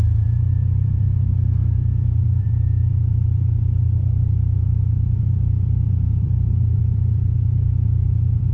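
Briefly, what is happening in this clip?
Alfa Romeo 156 race car's 3.2-litre V6 engine running, heard from inside the cabin.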